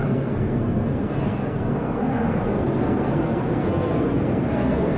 knight's hall, Brežice castle, Slovenia - voices
Slovenija, European Union, 22 June 2013